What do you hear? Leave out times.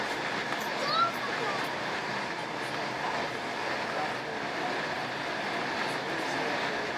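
Steady running noise of a moving passenger train, heard from inside the carriage.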